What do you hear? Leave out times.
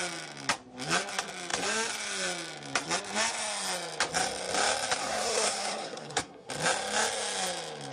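Dodge Charger's Hemi V8 idling loudly through its exhaust.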